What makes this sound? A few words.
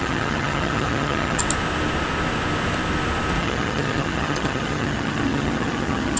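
computer mouse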